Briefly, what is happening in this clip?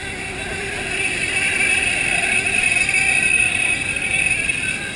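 Radio-controlled model boat's small high-revving motor whining as it runs across the water.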